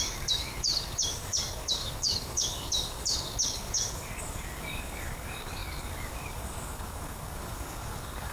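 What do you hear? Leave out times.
Outdoor bird ambience over a low rumble, with faint scattered chirps.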